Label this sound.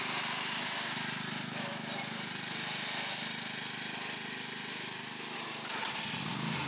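riding mower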